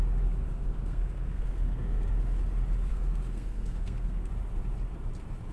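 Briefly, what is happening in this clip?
Steady low rumble of a car moving along the road, engine and tyre noise heard from inside the cabin.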